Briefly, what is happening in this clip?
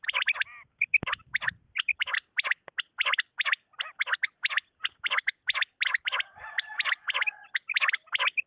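Common quail (batair) calls: short, sharp notes repeated rapidly in quick runs with barely a pause between them.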